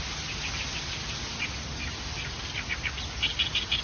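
A bird calling in the marsh: from about two and a half seconds in, a fast run of short, high, evenly repeated chirps over a soft steady hiss of outdoor ambience.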